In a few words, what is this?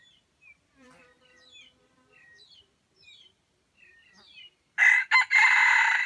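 rooster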